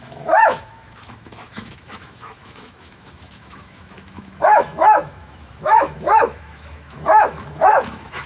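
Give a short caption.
German Shepherd barking.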